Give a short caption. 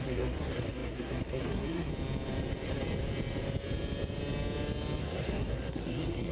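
Rotax DD2 125cc two-stroke kart engine heard onboard at speed. Its pitch dips.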